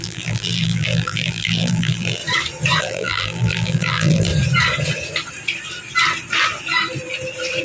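Duroc × Large White pigs eating wet feed: quick, irregular wet smacking and slurping of snouts in the mash, with a low rumbling underneath that stops about four and a half seconds in.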